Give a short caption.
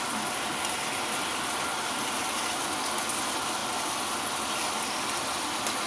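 Chicken wings sizzling steadily in teriyaki sauce in a non-stick frying pan.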